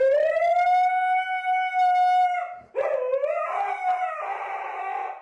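Husky howling twice: a long call that rises and then holds one note for about three seconds, then a shorter, wavering howl.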